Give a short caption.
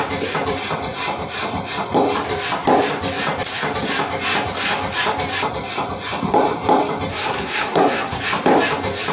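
Mechanical power hammer forging a red-hot steel hammer-head blank in a fast, even run of blows.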